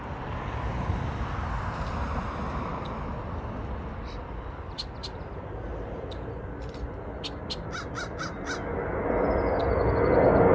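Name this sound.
jet airliner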